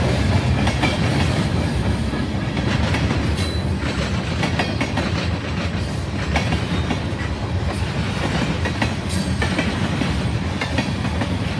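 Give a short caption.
Freight train's tank cars and covered hoppers rolling past: a steady rumble of steel wheels on rail with repeated clickety-clack.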